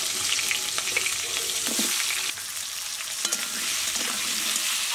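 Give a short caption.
Potato pieces and slit green chillies sizzling in hot mustard oil in a metal wok, with a metal spatula scraping and clinking against the pan as they are stirred.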